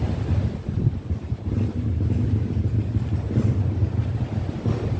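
Wind buffeting the microphone with a heavy, fluctuating low rumble, over the wash of the sea.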